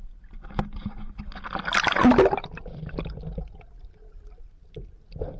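Sea water splashing and gurgling around a handheld camera as it is dipped from the surface under water, with scattered knocks and one loud splash about one and a half seconds in.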